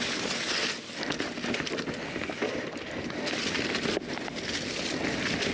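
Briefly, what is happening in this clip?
Norco Sight full-suspension mountain bike riding down a dirt trail, heard through an action camera's microphone: a continuous rush of wind and tyre noise with rattling and clatter from the bike over rough ground.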